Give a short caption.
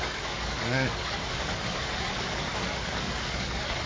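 Steady rain falling, an even hiss with a low rumble underneath.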